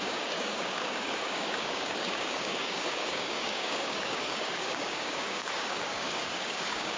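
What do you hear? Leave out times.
Shallow river running over rocks, with rain falling on the water; a steady, even hiss.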